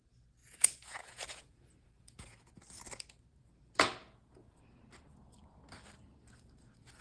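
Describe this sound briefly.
Scissors snipping through excess fur fabric: several separate short, sharp cuts.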